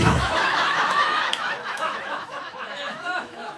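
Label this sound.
audience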